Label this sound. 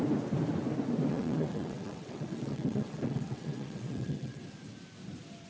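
thunderstorm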